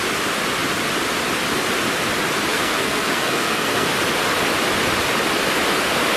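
Steady rush of river water, an even hiss that does not change.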